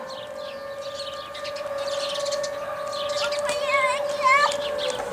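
An outdoor siren holding one steady pitch for several seconds, then winding down with its pitch falling near the end.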